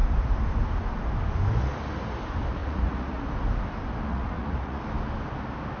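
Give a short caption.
Jet engine noise of a Boeing 747 Combi on final approach.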